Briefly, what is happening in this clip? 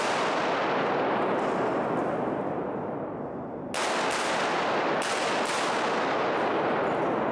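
Handgun shots fired in three quick strings of several shots each.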